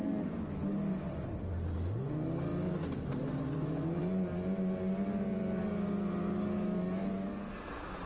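Snowmobile engine under way. It drops back about a second in, revs up over the next two seconds and holds a steady pitch, then eases off about eight seconds in.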